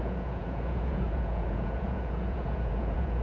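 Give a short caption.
Miami-Dade Metrorail train running steadily along its elevated track, heard from inside the car: a steady deep rumble of wheels on rail with a faint steady whine above it.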